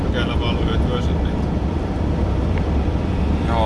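Steady low drone of engine and road noise inside the cabin of a van being driven.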